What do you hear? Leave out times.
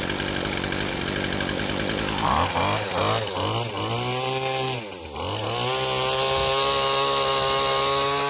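Weed Eater Feather Lite FL26 two-stroke string trimmer being cold-started: a few short pulls on the starter cord.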